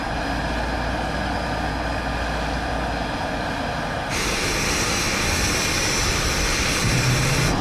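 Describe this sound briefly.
Heavy machinery on an airfield, in several cuts. First a steady engine drone as the M142 HIMARS truck climbs the A400M's loading ramp.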